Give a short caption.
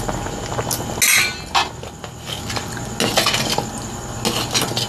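Metal utensil clinking against a cooking pot: scattered separate clinks and light knocks.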